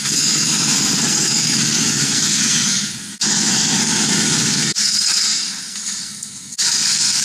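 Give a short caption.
A rapid mechanical rattle amid street noise, heard from inside a car.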